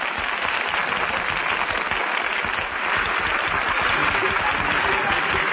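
Audience applauding, breaking in as the choral and orchestral number stops and holding steady.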